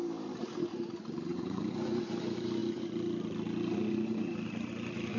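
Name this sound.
car engine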